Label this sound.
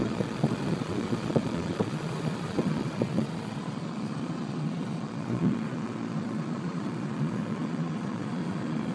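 car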